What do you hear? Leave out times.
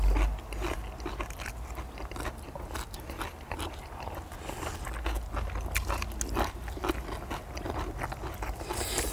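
Close-miked chewing and biting of grilled pork belly and gochujang-glazed deodeok, with many small clicks and crackles from the mouth and from chopsticks scraping the cast-iron cauldron-lid griddle. A low rumble swells and fades several times.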